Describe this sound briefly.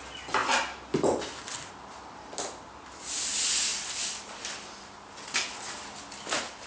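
A roll of black upholstery vinyl being unrolled and handled on a workbench: a few thumps and knocks as the roll is set down and pushed along.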